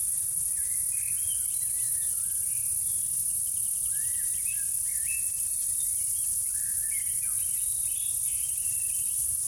Soundscapes > Nature
orthoptères Field
Orthoptera - crickets, cicadas, grillons... - singing in a glade, 8PM, june 2025, Bourgogne. Birds in the background.
birds, bourgogne, cicadas, crickets, field-recording, insects, nature, Orthoptera, summer